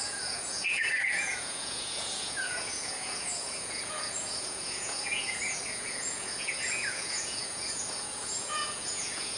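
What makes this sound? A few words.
birds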